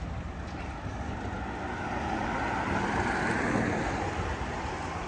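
A vehicle passing by: its sound builds, is loudest about three and a half seconds in, then fades, over a steady low outdoor rumble.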